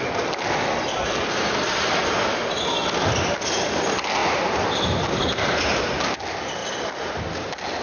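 Squash rally: the ball is struck by racquets and smacks off the court walls in a reverberant hall, with short high squeaks from shoes on the court floor between shots.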